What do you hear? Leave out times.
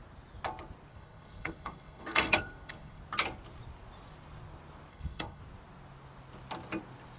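Metal-on-metal clinks and knocks of hand tools and brake caliper parts being handled and fitted over a brake rotor.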